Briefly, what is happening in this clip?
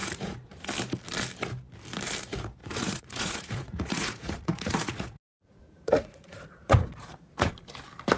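Hands kneading and squeezing slime, giving rapid wet crackling and popping clicks.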